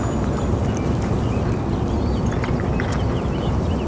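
A horse's hoofbeats, muffled in soft, worked arena dirt, as it lopes through a pole-bending pattern, over a steady low rumble. A few short, faint high chirps are heard.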